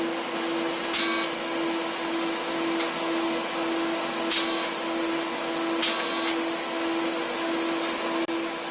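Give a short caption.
TIG tack-welding of stainless steel sheet.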